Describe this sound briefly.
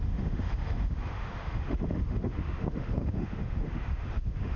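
Twin-engine jet airliner on final approach, its engines running with a steady high whine over a deep rumble.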